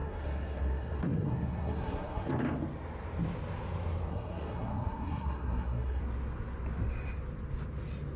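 Two sharp clunks about a second and a half apart, the second the louder, over a steady low rumble.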